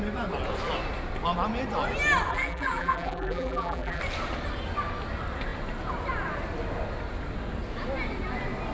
Sun Yat-sen Memorial Hall, Taipei City - Tour groups and tourists